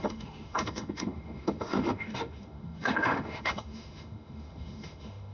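A quick run of clicks and knocks, like wood and tools being handled on a workbench, with the two loudest knocks about two and three seconds in. A faint steady low hum sits underneath.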